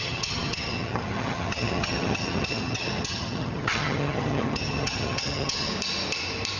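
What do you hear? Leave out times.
Hammer and punch driving the lifters out through the bottom of a Holden red straight-six engine block: bursts of quick, ringing metal-on-metal blows.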